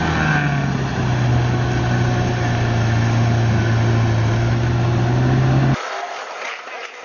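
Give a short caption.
Off-road SUV engine running hard under load through a muddy track.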